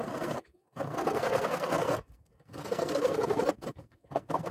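Knife blade scraping along a thin wooden slat to shave it down, in three strokes of about a second each, then several short quick strokes near the end.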